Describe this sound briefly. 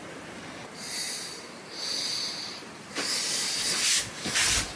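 A person breathing in and out through the nose in a few short, hissy sniffs and puffs.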